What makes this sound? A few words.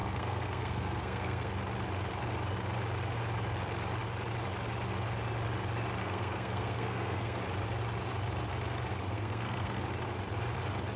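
drag car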